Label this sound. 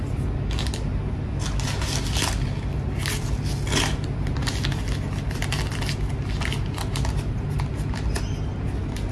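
paper wrapping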